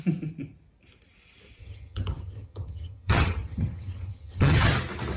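A door thuds about three seconds in. About a second later it is slammed hard, with a rattle that dies away over a second.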